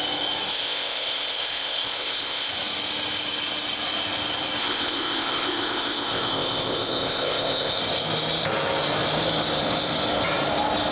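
Foam convoluting (egg-crate profiling) machine running: a steady mechanical hum with a hiss over it, getting a little louder in the second half.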